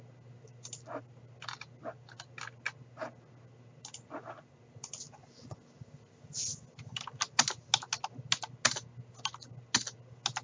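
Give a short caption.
Computer keyboard typing.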